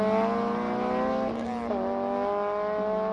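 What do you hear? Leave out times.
A track car's engine accelerating hard from a launch.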